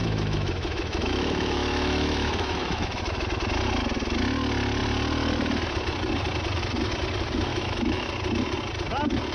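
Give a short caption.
Enduro dirt bike engine revving unevenly at low speed, the throttle blipped on and off as the bike climbs over rocks in a creek bed.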